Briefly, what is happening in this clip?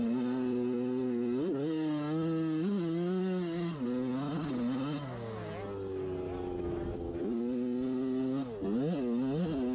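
Dirt bike engine revving up and down continuously as it is ridden hard through sand, the pitch climbing and dropping with each burst of throttle.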